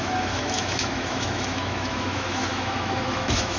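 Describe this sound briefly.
Fish stock draining and dripping through a metal mesh sieve into a pan as sea-bream bones and kelp are strained, with four short knocks of the sieve and pot, over a steady low hum.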